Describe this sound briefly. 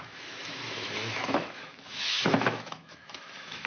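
Cardboard box being handled and opened.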